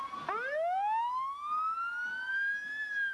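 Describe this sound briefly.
Several ambulance sirens sounding at once.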